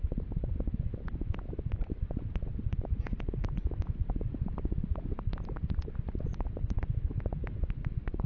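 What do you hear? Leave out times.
Loud, steady low-pitched rumble with constant crackling clicks: a bass-heavy speaker-cleaning sound meant to shake dust out of a buzzing phone speaker.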